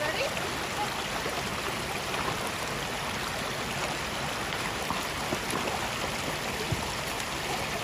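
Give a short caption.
Shallow creek running over rocks, a steady rush and trickle of water.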